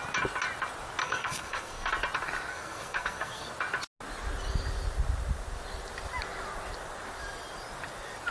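Metal pivots of an outdoor air-walker exercise machine squeaking in irregular clusters as its pedals swing. After a brief cut, low wind rumble on the microphone.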